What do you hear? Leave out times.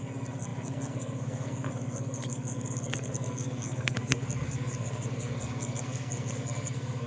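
Railway locomotive running with a steady low hum that grows slowly louder.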